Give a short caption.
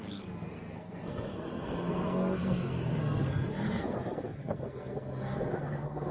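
Rally car engine running hard, its pitch falling and rising again and again as it revs up and down through the gears.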